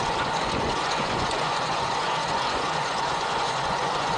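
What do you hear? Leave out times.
Road bicycle ride noise picked up by a camera mounted on the bike: a steady rush of tyres and wind with mechanical rattle and ticking from the drivetrain, and a few sharp clicks.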